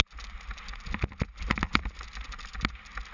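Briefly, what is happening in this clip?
Bike-mounted camera on a Specialized Demo 8 I downhill mountain bike descending a wet, muddy trail.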